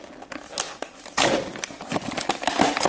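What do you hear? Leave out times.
Clear plastic blister pack being pried and pulled away from its cardboard backing.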